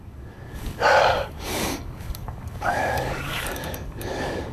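A man breathing hard, a few heavy gasping breaths in and out, the loudest about a second in, from the strain of fighting a big fish on a bent rod.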